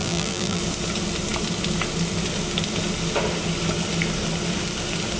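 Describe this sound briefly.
Chopped onion frying in hot oil in a frying pan with cumin seeds, mustard seeds and curry leaves: a steady sizzle with a few small pops, just after the onion goes into the tempering oil.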